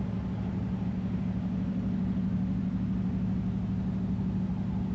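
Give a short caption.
A steady low mechanical hum that slowly swells and eases in loudness.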